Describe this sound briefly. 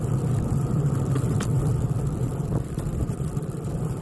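Skateboard wheels rolling over rough asphalt.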